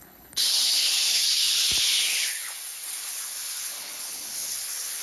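Compressed air hissing out of an air nozzle, blowing water beads off a waxed car bonnet to dry it without touching the paint. It comes on suddenly about half a second in, then drops to a softer steady hiss about two and a half seconds in.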